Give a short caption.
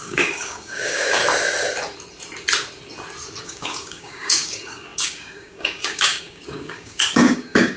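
Close-up eating sounds of starch and light soup: wet mouth clicks and smacks scattered throughout.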